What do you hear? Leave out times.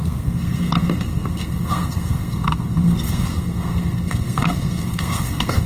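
Seal-carving knife cutting into a stone seal clamped in a wooden seal vise: soft scraping and short sharp clicks as the blade chips the stone.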